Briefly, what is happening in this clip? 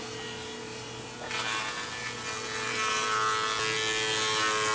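Woodworking machinery on a wooden cable drum production line running and working timber: a steady machine hum under harsh cutting noise.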